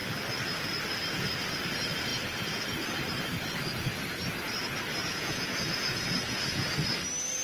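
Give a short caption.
Electric angle grinder with a thin disc grinding a welded joint on square hollow steel tubing smooth, a steady high whine over a grinding hiss. The whine rises and falls slightly in pitch a couple of times.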